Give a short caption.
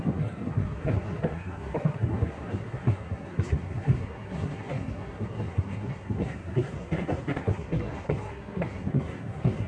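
Indian Railways express train's coaches rolling past, wheels clicking steadily over the rail joints.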